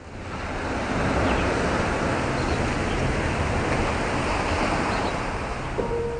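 Steady rushing noise, like wind, that fades in over the first second under an intro logo. A single held tone comes in near the end.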